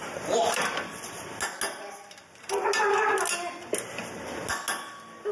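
Metal wrench clicking and clinking on a front brake caliper bolt as it is tightened, with two pairs of sharp clicks, one about one and a half seconds in and another about four and a half seconds in, and lighter metallic clinks and scrapes between them.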